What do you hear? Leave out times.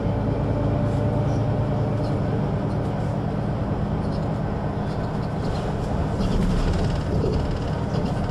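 Mercedes-Benz O 530 G Citaro G articulated bus under way, its diesel engine and ZF automatic gearbox running with the engine pitch rising several times as it pulls away and changes gear.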